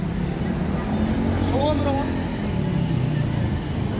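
Street traffic on a busy city street: a steady low rumble of passing cars and taxis, with the voices of people nearby. About two seconds in, a short voice-like call rises and falls in pitch.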